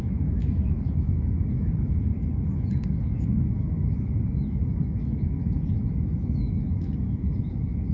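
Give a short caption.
Outdoor ambience: a steady low rumble, with faint high bird chirps now and then.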